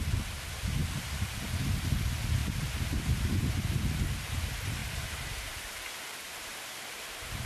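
Tall, thin waterfall pouring off a cliff onto rock and into a pool, a steady hiss of falling spray like rain. Under it runs a low rumble that comes and goes and drops away for about a second and a half, around five and a half seconds in.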